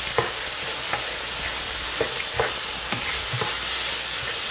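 Ground beef and taco-seasoning mixture sizzling steadily in an electric skillet as it is stirred, with light scrapes and taps of the utensil against the pan every half second to second.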